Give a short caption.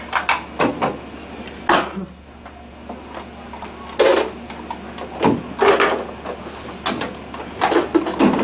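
Hard plastic toys clicking and knocking as a toddler handles them.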